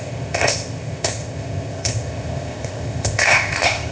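Irregular sharp clicks and light taps of plastic containers being handled and opened, about half a dozen, with the loudest pair about three and a half seconds in.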